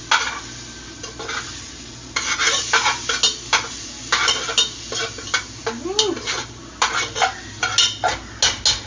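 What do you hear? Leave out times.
Butter sizzling as it melts in a hot pot, stirred with a spoon that clicks and taps against the pot.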